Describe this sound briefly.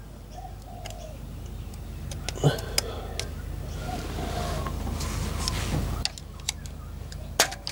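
Scattered small plastic and metal clicks and taps as a screwdriver pries back the grey locking clips and the wiring plug is worked off a fuel injector, over a steady low hum.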